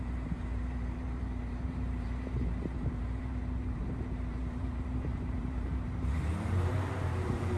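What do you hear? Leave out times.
Hitachi Zaxis 670 hydraulic excavator's diesel engine running steadily under a digging and loading cycle.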